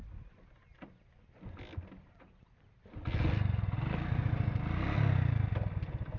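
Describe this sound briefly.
Scattered knocks and scrapes of a phone being handled.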